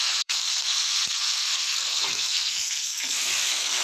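Curry leaves frying in hot oil in an aluminium kadai: a loud, steady sizzle that drops out for an instant about half a second in and changes a little after three seconds.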